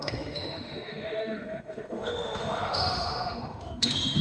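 Indoor handball play in a large hall: shoes squeaking on the court floor and the ball bouncing, with a sudden loud knock about four seconds in.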